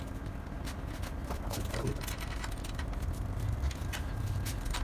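Scattered small metal clicks and light scrapes as a children's bicycle front wheel is fitted into the fork and its axle nuts are turned by hand, with the sharpest click right at the start.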